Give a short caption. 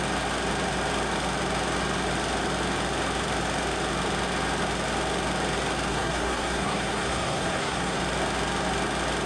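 16mm film projector running: a steady mechanical whirr and hum.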